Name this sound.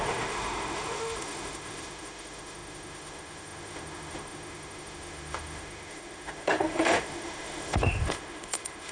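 pouring water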